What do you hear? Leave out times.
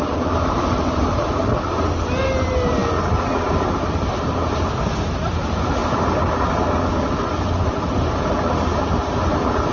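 Wind buffeting the microphone on the deck of a moving boat, over the steady low hum of its engine and the rush of its wake.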